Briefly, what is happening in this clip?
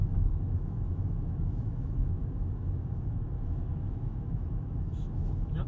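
Steady low road and engine rumble inside the cabin of a car driving along a city street.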